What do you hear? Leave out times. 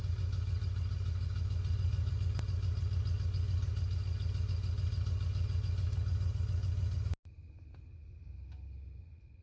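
1971 Cadillac Coupe de Ville's 472 V8 heard from inside the cabin while accelerating.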